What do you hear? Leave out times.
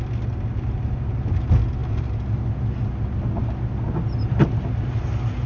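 Steady low rumble of road and engine noise heard from inside a moving car's cabin.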